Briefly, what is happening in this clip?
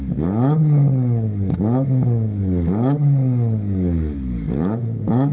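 Toyota Levin AE111's engine revved in place again and again, about ten quick rises and falls in pitch.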